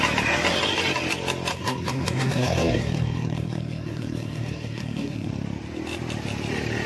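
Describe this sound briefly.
Several dirt bikes ride past one after another, their engines rising and falling in pitch as each one comes up and goes by.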